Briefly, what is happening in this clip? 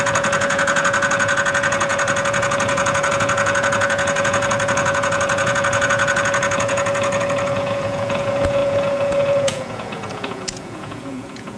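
End mill in a Bridgeport vertical milling machine cutting along the side of a cast iron straight edge casting: a loud, steady cut with a high ringing tone.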